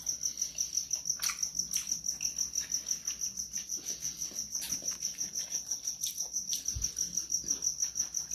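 A cricket chirping steadily in a fast, even, high-pitched pulse, with a few faint clicks and a couple of soft knocks.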